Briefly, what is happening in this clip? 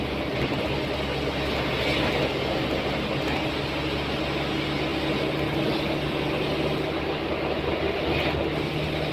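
Steady engine hum and tyre and wind rumble heard from inside a vehicle cruising at highway speed.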